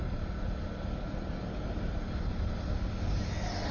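Motorcycle riding at a steady speed: steady engine drone with wind and road rumble on the microphone. Near the end another motorcycle pulls up close alongside, bringing a brief swell of hiss.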